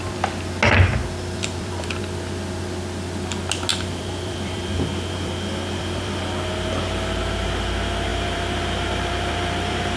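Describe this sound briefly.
Handling knocks and clicks.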